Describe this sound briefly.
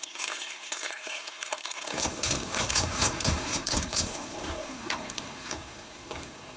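Light clicks, taps and rustles of plastic laptop parts being handled and fitted together by gloved hands as the laptop is reassembled.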